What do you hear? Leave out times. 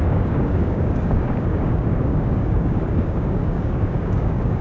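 Powder-snow avalanche set off by explosives, rushing down the mountainside.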